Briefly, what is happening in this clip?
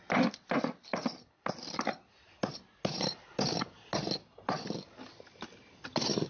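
A hand tool knocking and scraping old mortar out of the joints between stone patio slabs.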